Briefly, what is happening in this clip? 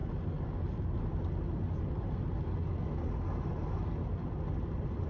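Road and engine noise inside a moving car's cabin: a steady low rumble that does not let up.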